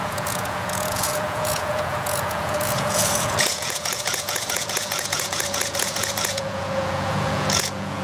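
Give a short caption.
Airsoft guns firing in sharp clacks throughout.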